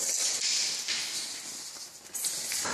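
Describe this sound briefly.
A held, steady voice-like tone.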